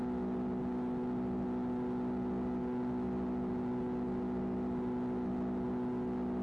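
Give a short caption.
Rear-mounted Pratt & Whitney JT8D-219 turbofan engines of an MD-83 running steadily in climb, heard inside the cabin beside the engine. The sound is a strong, even hum with a few fixed higher tones over a low rumble.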